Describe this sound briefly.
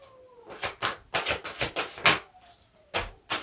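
Cards being shuffled or handled by hand.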